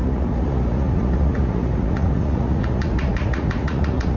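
Steady low hum of room noise, with a quick run of light clicks about three seconds in, as a paintbrush works thick, goopy paint on a palette.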